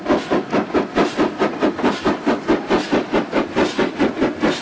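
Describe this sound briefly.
OO gauge model freight train of loaded coal wagons rumbling and clicking along the track behind a Bachmann LMS Crab steam locomotive.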